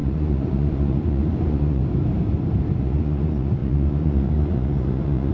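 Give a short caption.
Steady low roar inside the passenger cabin of a Boeing 747-400 descending on approach, the noise of its engines and the airflow over the fuselage.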